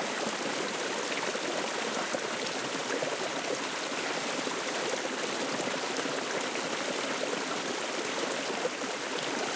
streamlet/stream
river, stream, streamlet, water